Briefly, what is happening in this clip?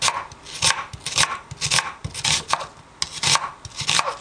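Kitchen knife chopping green onions and cabbage on a wooden cutting board.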